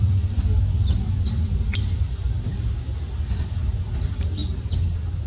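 Short high-pitched animal chirps, repeating irregularly about one or two a second over a low steady rumble, with one sharp click about one and a half seconds in.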